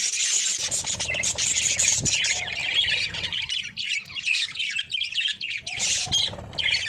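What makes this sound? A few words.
budgerigar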